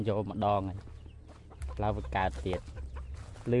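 A man's voice calling out a short, drawn-out syllable, 'rau', again and again: one call at the start, another about two seconds in, and a third just before the end.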